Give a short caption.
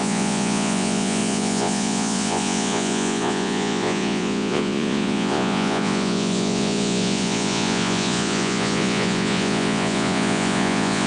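A pack of modified racing riding lawn mowers' small engines running together in a steady drone.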